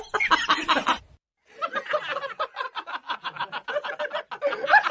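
A voice speaking in the first second, then a brief silence at a cut. After it comes a quick, even string of short snickering laughs, many a second.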